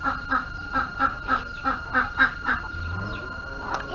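Domestic fowl calling in a quick series of about ten short calls, roughly four a second, which stop about three-quarters of the way through.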